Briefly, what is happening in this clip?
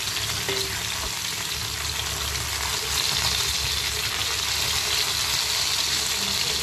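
Buthai (Indian oil sardines) shallow-frying in oil in a black iron pan on an induction cooktop.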